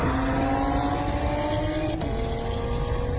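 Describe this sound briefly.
Car engine at full throttle heard from inside the cabin.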